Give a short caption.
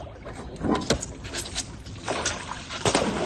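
Water splashing as a pump-foil board is launched off a dock and slaps onto the water.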